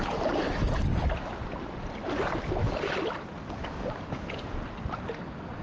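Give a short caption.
River water sloshing and splashing close to the microphone, with wind buffeting it in irregular gusts.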